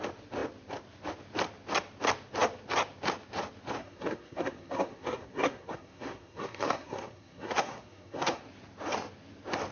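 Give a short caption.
Dog grooming brush stroked briskly through a faux fur pad.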